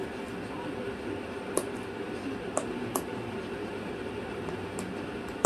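Cockatoo chewing up small wooden chips, its beak cracking them in five sharp, separate clicks, the loudest near the end, over a steady low room hum.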